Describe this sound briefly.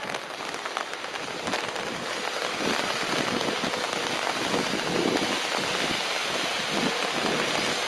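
Steady rain falling.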